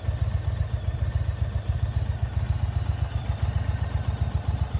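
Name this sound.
motorcycle engine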